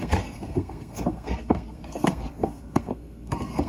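Cardboard toy box with a clear plastic window being handled and turned over: irregular crinkles, taps and scrapes of the packaging.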